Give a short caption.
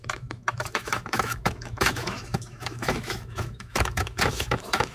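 Plastic retaining clips of a laptop's bottom cover clicking and snapping loose as a plastic pry tool is worked along the seam: a long run of irregular sharp clicks and cracks.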